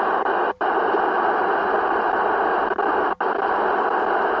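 Cobra CB radio's speaker hissing with loud, steady static as it receives, cut by two brief dropouts, about a second in and past three seconds.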